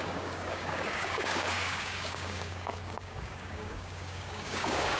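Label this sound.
ocean waves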